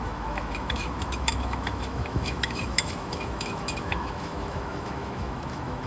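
A metal spoon clicking and scraping against a bowl and the rim of a cooking pot as cooked sorrel leaves (ngai ngai) are scooped into tomato sauce: light, irregular clicks.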